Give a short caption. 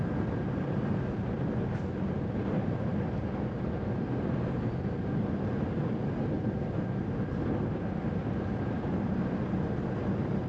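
Steady low rumble of a car driving along a city street: engine and tyre noise, even throughout.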